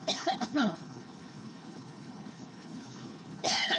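A person coughing: a short cluster of coughs about a quarter of a second in, over a steady background hum. A voice starts up near the end.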